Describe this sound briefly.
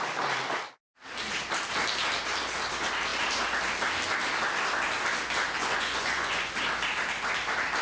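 Audience applauding.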